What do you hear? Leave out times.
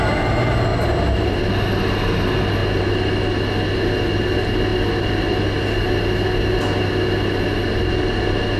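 Steady hum of a Yaskawa welding robot and its positioner moving an excavator bucket, with several constant whining tones over a low electrical hum.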